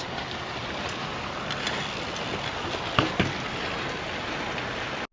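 Steady noise of road traffic passing in the distance, with a few faint clicks about three seconds in. The sound cuts out for an instant near the end.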